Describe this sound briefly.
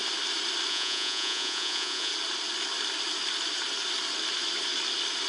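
Steady outdoor ambient hiss.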